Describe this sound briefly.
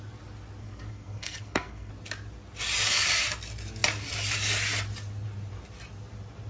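Plastic plate being pushed and scraped across a stone ledge by a baby monkey: a few light clicks.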